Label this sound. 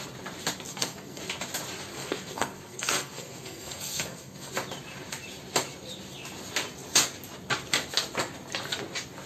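handling noise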